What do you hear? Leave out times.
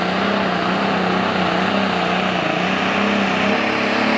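Turbocharged diesel engine of a John Deere Super Stock pulling tractor running flat out under load as it drags the pulling sled, its pitch held high and wavering.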